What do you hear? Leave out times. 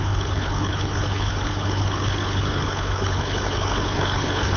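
Kubota M6040SU tractor's four-cylinder diesel engine running steadily under load as it pulls a disc plough through a flooded rice paddy.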